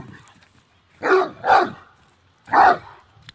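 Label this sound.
dog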